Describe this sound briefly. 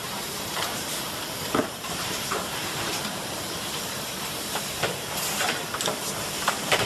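Automatic inline screw-driving line for TV assembly running.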